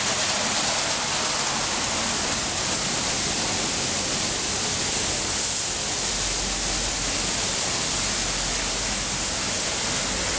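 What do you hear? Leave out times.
Automatic tunnel car wash running on a van: water jets spraying and cloth brushes spinning, a loud, steady rush of water with a low machine hum under it in the first part.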